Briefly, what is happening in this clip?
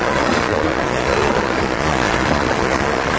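Freight cars rolling past on steel wheels: a steady rumble with a run of wheel clicks over the rail joints.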